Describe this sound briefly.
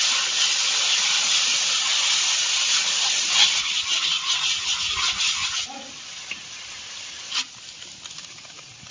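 Ground spices sizzling in hot oil in a cast-iron kadai, stirred with a metal ladle.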